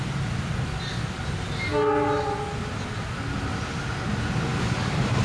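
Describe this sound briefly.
An approaching locomotive-hauled train: a steady low rumble.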